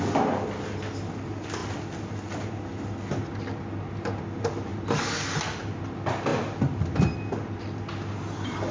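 Clicks, knocks and a brief rustle from hands handling the wiring and connectors inside an opened microwave oven, over a steady low hum.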